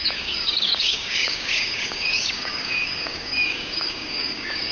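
Garden ambience: a steady high insect trill with birds chirping over it, and soft regular footsteps of two people walking on a path.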